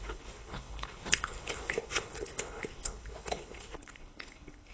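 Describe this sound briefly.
Close-miked eating: chewing and crunching of crispy fried soya drumsticks, momos and noodles, with wet mouth clicks.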